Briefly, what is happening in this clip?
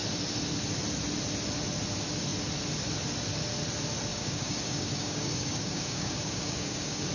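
PURUI 800 kg/h single-screw plastic recycling granulating line running: a loud, steady industrial machine noise with a low hum and a high hiss.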